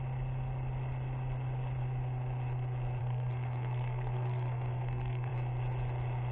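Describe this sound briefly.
A vehicle's engine running steadily while driving in the rain, a constant low drone under a haze of wet-road and wind noise.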